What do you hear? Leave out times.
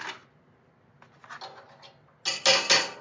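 Steel tools clinking and knocking against a steel shaft and frame.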